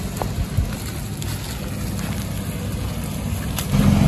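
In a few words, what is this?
truck engine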